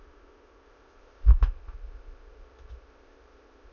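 A heavy low thump with a sharp click about one and a half seconds in, then a couple of light, high clicks near three seconds, over faint room hum: handling noise at a computer desk.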